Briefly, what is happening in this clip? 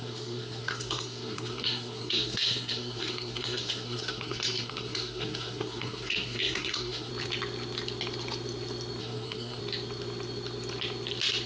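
Pembroke Welsh Corgi chewing a dried buffalo trachea strip.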